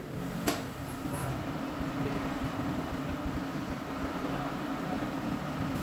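Steady hum of tyre-shop machinery, with two sharp metallic clicks, one right at the start and one about half a second in.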